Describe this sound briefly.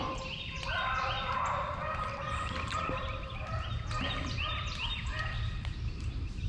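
Wild birds calling in swamp woodland: many short falling chirps repeating throughout, with a few lower, longer calls and a couple of sharp clicks.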